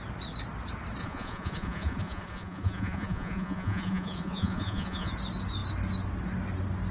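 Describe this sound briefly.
Ducklings trapped in a storm drain peeping in rapid, continual high-pitched series.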